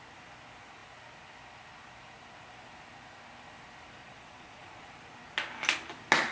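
Makeup items being handled: a few short knocks and rustles about five and a half to six and a half seconds in, over faint steady room hiss.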